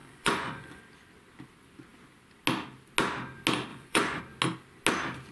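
Small hammer tapping a punch to drive the gas tube pin deeper into an AR-15 gas block: metal-on-metal taps with a short ring. There are two taps, a pause of about two seconds, then seven steady taps at about two a second.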